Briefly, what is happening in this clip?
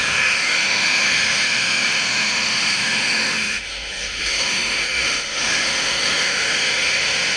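Racing snowmobile engine at high revs.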